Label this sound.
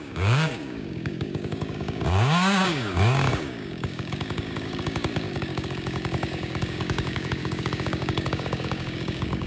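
chainsaw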